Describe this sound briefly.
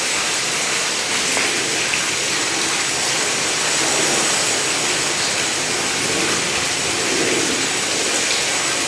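Small 330 g quadcopter with all four propellers turning the same direction, its motors and props whirring steadily in flight with a thin high whine.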